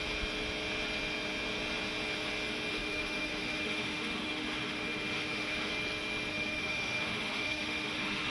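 Shop vacuum running steadily, a constant motor whine over the rush of air through the hose, as it sucks loose debris out of a concrete deck joint.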